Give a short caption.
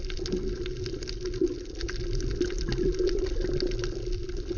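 Underwater sound from a camera submerged over a coral reef: a steady muffled wash of water with a constant fine crackle of tiny clicks.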